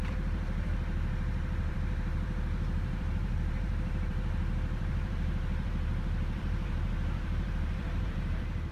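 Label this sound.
engine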